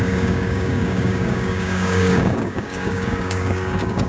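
A boat motor hums steadily, with wind buffeting the microphone and the rush of water around it; the hum eases a little after about two and a half seconds.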